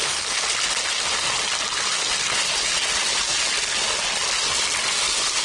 north east from Funchal - water pipe
water spewing forcefully form a plastic pipe.
Funchal, Portugal, 6 May 2015, ~12:00